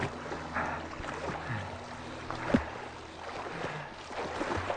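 A person swimming hard through choppy water, making a run of irregular splashes as the arms break the surface, with one louder splash about halfway through.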